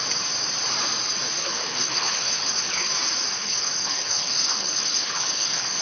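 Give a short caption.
Steady high-pitched drone of forest insects.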